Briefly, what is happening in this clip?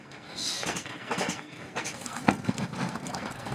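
Irregular clicks and crackles from a whole pig roasting on a spit over charcoal.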